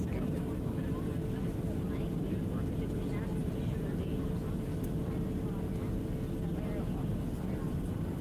Airplane, Orlando Airport
Airplane...about to lift off from Orlando.